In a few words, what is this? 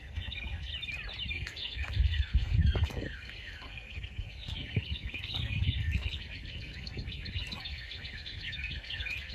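animal chorus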